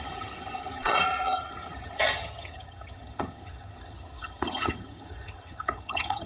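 Metal spoon knocking against a stainless-steel pressure cooker pot while stirring a watery curry: two sharp, ringing clanks about a second apart near the start, then lighter taps and scrapes.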